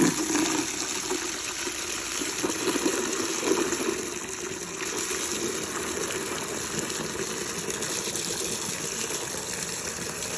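A stream of water pouring into a plastic bucket, splashing and churning as the bucket fills. The sound is a steady gush, a little louder in the first half-second.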